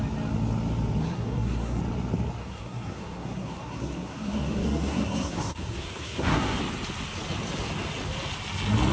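Diesel truck engine running steadily with a low drone, a short rush of noise about two-thirds of the way through, and the engine getting louder near the end as it revs up.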